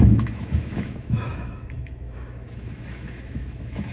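Knocks and scuffing from a heavy cardboard package being handled, with a couple of low thumps at the start, a quieter stretch in the middle, and more knocks near the end.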